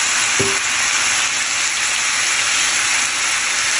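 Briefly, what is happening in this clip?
Raw pork ribs sizzling in hot oil with sautéed onion and garlic, just tipped into the pan, with a steady frying hiss.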